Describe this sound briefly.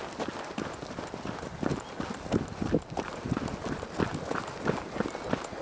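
Horse hooves on a dirt track at a trot, a quick, uneven run of dull thuds.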